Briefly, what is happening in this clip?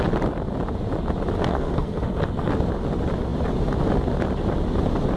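A 1969 Volkswagen Beetle under way: steady engine and road noise, with wind buffeting the microphone.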